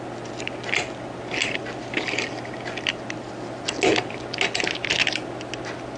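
Small clicks and taps of a die-cast Matchbox Dodge Wreck Truck toy being handled and turned in the fingers. The sharpest taps come about a second in and about four seconds in, with a cluster of lighter clicks near the end.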